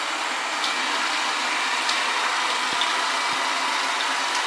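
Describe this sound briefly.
Ecovacs Deebot T9+ robot vacuum running: the steady whir of its suction fan, with a few faint ticks.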